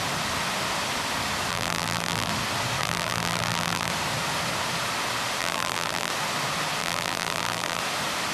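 Mountain waterfall cascading over rock ledges into a pool: a steady rush of falling water.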